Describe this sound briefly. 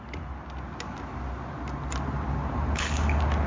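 Scattered light clicks and knocks over a low rumble that grows louder, as a Makita half-inch cordless impact wrench is handled and its socket brought up against the wheel's lug nuts. The wrench is not running.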